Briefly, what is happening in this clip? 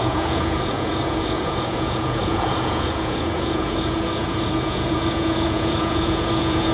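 A diesel-hauled train approaching, growing steadily louder, with a steady hum and one held tone underneath.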